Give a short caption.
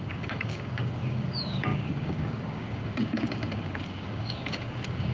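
About a dozen irregular sharp clicks and knocks, as from gear being handled, over a low steady hum.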